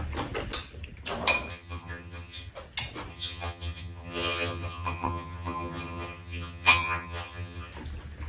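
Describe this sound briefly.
Chopsticks and spoons clicking and scraping against bowls during a meal.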